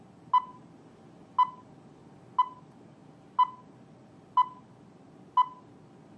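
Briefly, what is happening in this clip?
Video countdown beeps.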